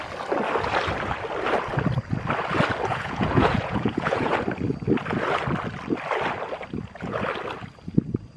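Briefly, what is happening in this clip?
Legs wading through shallow muddy water, sloshing and splashing with each uneven step.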